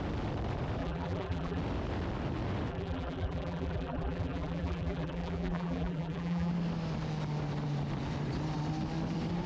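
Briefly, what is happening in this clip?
Open-wheel formula race car's engine, heard from the cockpit: it starts low.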